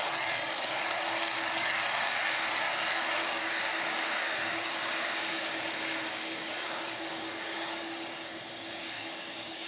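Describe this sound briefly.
Boeing 747 freighter's four jet engines running at high power for takeoff: a loud steady roar with a high, even whine on top.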